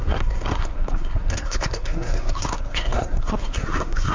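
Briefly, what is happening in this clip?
Thin sheets of clear ice being bitten and crunched, close to a clip-on microphone: a dense, unbroken run of sharp cracks and crackles.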